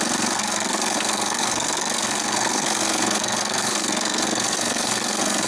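Film projector running: a steady, fast mechanical clatter.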